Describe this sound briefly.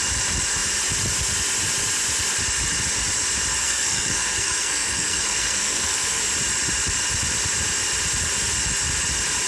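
Electric bench polisher running steadily, its wheel spinning with a constant whirring hum while small metal parts are held against it to polish them.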